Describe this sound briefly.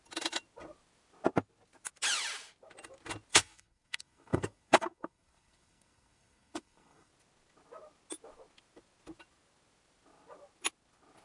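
Metal hand tools and engine parts clinking, clicking and clattering as they are handled.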